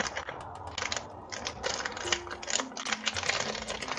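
Crafting supplies being handled and put away: a clear plastic packet crinkling, with a quick irregular run of light clicks and ticks.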